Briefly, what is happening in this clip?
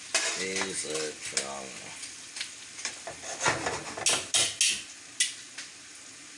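Ribeye steak and mushrooms frying in butter in a pan.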